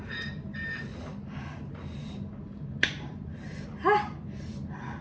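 Close-up eating sounds of spicy noodles: a string of short breathy slurps and sniffs, a sharp clink of metal cutlery on the plate about three seconds in, and a short voiced gasp about a second later.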